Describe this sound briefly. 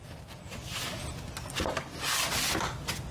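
Thin scored aluminum sheet being bent back and forth by gloved hands, with many irregular sharp clicks, crackles and pops as the metal flexes and breaks along the score lines.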